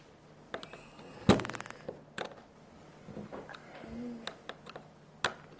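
Small screwdriver driving screws into a plastic transformer housing: scattered clicks and scrapes of metal on plastic, with one louder rattling knock about a second in.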